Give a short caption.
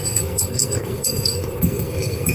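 A cat eating from a bowl.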